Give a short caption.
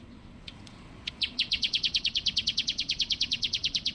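Plain prinia (Indonesian 'klik-klik', ciblek sawah) calling in long runs of rapid, evenly repeated sharp clicking notes, four runs with short pauses between.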